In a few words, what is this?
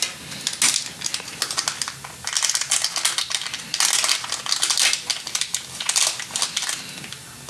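anti-static bag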